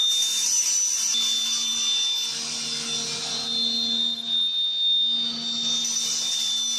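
Bamboo toothpick-making machine running steadily: an even motor hum under a high, steady whine and a hiss that swells now and then.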